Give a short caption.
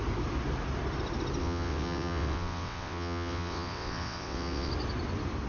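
Wind rumbling on the microphone over a low wash of the sea, with two faint, rapid high-pitched trills.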